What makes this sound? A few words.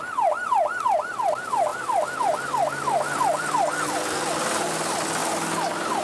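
police siren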